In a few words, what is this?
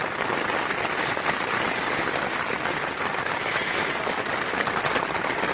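ambient noise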